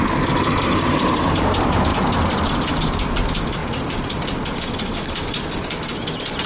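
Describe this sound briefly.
Bicycle ticking and rattling as it rides, a fast steady run of clicks.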